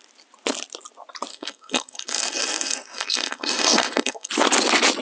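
A clear plastic wrapper crinkling and a hard white candy bunny being bitten and crunched, with the sharpest cracks about four seconds in.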